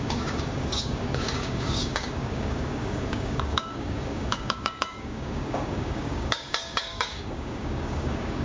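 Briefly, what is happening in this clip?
Metal ladle scraping and clanking against a carbon-steel wok as fried rice is stirred and scooped out.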